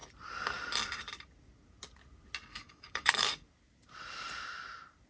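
Small metal knife parts being handled: quiet clinking and rattling, with a cluster of sharp clicks about three and a half seconds in.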